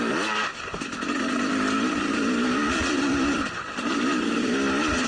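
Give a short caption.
KTM 300 XC two-stroke single-cylinder dirt bike engine under way on a trail, the throttle opening and closing over and over so the engine note rises and falls.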